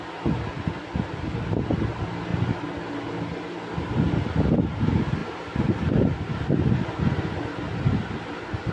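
Cake batter being stirred fast by hand in a plastic mixing bowl: a run of dull, irregular thumps and scrapes, with a steady fan-like hum underneath.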